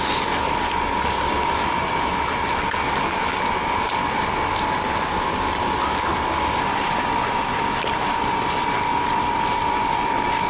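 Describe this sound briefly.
Wet mud being squeezed and patted by gloved hands.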